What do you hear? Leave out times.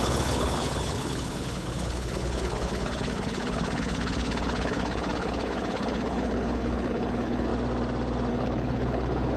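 Royal Navy AgustaWestland AW101 Merlin helicopter flying past and climbing away: steady rotor beat with the whine of its three turboshaft engines, the sound slowly fading and growing duller as it moves off.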